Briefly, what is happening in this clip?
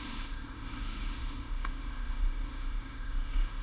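Yamaha dirt bike engine running under way, heard from a camera mounted on the bike, with wind rush on the microphone.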